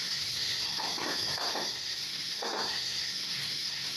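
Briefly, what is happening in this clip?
Hot ghee and butter sizzling steadily in a small tempering pan.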